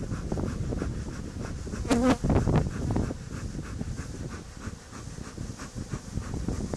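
Honeybees buzzing over the open frames of a hive, with a louder, pitched buzz about two seconds in as a bee flies close.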